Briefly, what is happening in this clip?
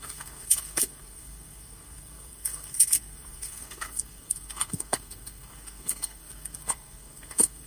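Irregular sharp clicks and taps of small parts and tools being handled while a cordless vacuum cleaner is reassembled.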